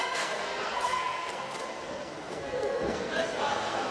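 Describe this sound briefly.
Shouting voices echoing in a large sports hall, with scattered sharp thuds from boxing gloves and feet on the ring canvas.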